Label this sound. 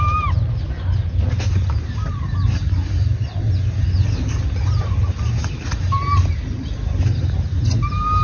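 animal call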